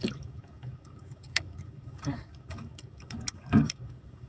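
Scattered small clicks, taps and knocks from hands handling hand-line fishing gear in a wooden boat, with a sharp click about one and a half seconds in and the loudest thump near the end, over a low steady hum.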